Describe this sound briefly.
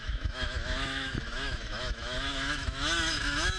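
Dirt bike engine revving, its pitch rising and falling again and again as the bike accelerates along the track.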